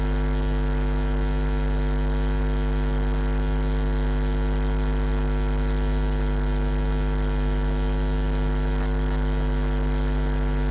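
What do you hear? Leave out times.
Loud, steady electrical mains hum: a low buzz with a ladder of higher overtones above it, never changing.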